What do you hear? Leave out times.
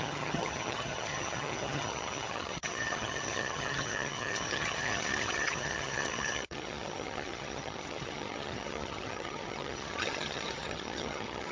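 Shallow, rocky stream flowing steadily, with water sloshing as small shrimp are rinsed in a woven bamboo basket held in the current.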